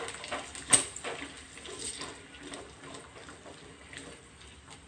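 Garlic cloves sizzling in hot oil in a kadhai, with a spatula scraping and tapping against the pan as they are stirred. Several short clicks fall in the first few seconds, the sharpest about a second in; the sizzle carries on after the stirring stops.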